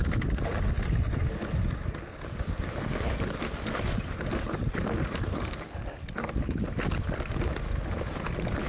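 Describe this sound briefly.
Wind rushing over the microphone of an action camera on a moving mountain bike, with the rattle and crunch of the bike rolling over a rough track as a run of quick clicks and knocks.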